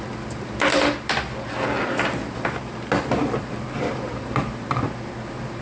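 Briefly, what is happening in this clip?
Knocks and rattles of an analog multimeter being set down on a bench and its test leads handled.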